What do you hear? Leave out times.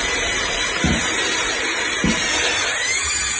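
Small electric motors of a LEGO Technic Liebherr R9800 excavator model whining steadily as the arm and bucket move.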